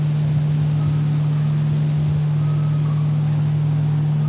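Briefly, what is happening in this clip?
A steady low hum over a faint hiss, with a few faint, short, high calls from the wild turkeys feeding in the leaves.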